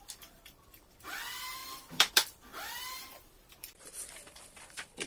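Glassware clinking sharply twice against a glass tabletop as a glass serving bowl is handled, with three short high squeaky tones around the clinks and a few faint taps afterwards.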